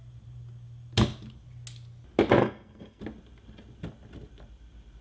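Sharp clicks and knocks from desoldering work on a circuit board: a spring-loaded desoldering pump snapping as it fires about a second in, then a louder clatter around two and a half seconds in and a few lighter taps after. A low hum stops a little after two seconds.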